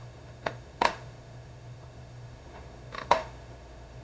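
Plastic snap clips of an HP Envy x360 laptop's top lid and screen assembly clicking into place as the lid edges are pressed down: several sharp clicks, two close together a little after three seconds. A faint steady hum runs underneath.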